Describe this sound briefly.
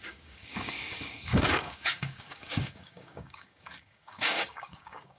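A dog at its food, sniffing and eating.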